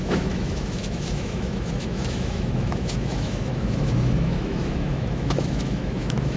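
Crumbled sand pouring from a hand in a stream onto wet sand and water in a plastic tub, a continuous low rumbling hiss with a few crisp crackles scattered through it.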